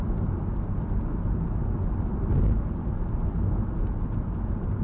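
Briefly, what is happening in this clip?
Steady tyre and engine noise of a Honda Fit cruising at expressway speed, heard from inside the car.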